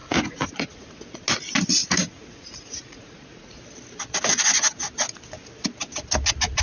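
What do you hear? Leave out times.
Paper-crafting handling sounds: paper sliding and rustling, with scattered sharp clicks.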